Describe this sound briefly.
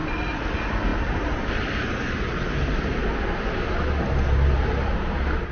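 City street traffic ambience: cars passing on the road with a steady hum of traffic.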